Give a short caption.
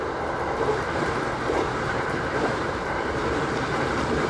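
E129 series electric train running at speed, heard from the front of the train: a steady running rumble of wheels on rail with a light clickety-clack.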